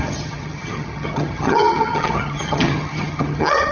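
Year-old Belgian Malinois police-dog prospect barking at a decoy in a bite suit, a few sharp barks with the loudest near the middle and just before the end.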